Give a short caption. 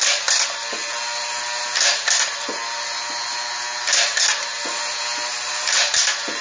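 Nerf N-Strike Barricade RV-10's electric flywheel motors whirring steadily as darts are fired one after another.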